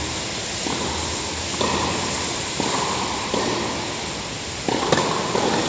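Tennis ball struck back and forth by racquets in a doubles rally on an indoor court, a sharp hit about once a second echoing through the large hall.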